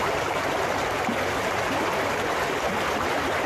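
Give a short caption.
Small trout stream rushing and splashing over rocks where it spills out from under a concrete culvert: a steady, even water sound.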